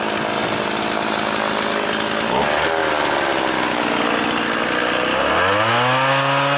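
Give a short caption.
Stihl MS 170 two-stroke chainsaw cutting into a wooden post.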